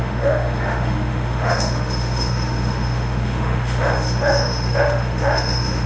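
Formosan mountain dog giving short vocal sounds while playing with a kitten: a few scattered in the first couple of seconds, then four about half a second apart near the end.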